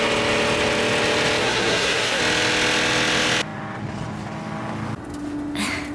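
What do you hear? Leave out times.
Car engine running at a steady high speed.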